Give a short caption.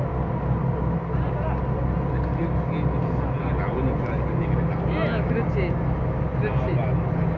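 Ferry engine running under way.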